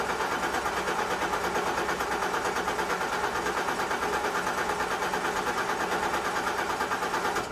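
BMW E30's M20B25 2.5-litre straight-six turned over by the starter motor in a fast, even rhythm without firing; the cranking stops about seven and a half seconds in. It cranks but won't start because it has no fuel and no spark, a fault the owner thinks came from mixed-up crank position sensor plugs.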